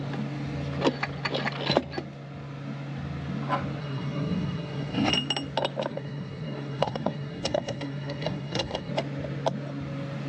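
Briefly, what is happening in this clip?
Metal clinking and ticking as 10R80 automatic transmission gear-train parts are worked by hand down into the clutch pack, splines and steel parts knocking against each other as they are turned and jiggled into place. A steady low hum runs underneath.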